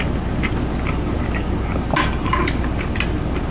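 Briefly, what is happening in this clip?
A person chewing a mouthful of kabocha squash pasta, quiet wet mouth clicks spread through.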